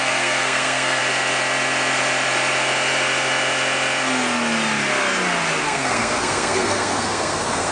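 BMW 528i straight-six engine running at steady, slightly raised revs, then the revs falling away smoothly from about four seconds in, after which it runs on with a rougher, less even note.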